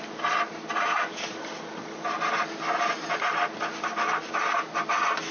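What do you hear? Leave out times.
Chalk ink pen tip scratching on a chalkboard sticker label in short strokes as letters are written.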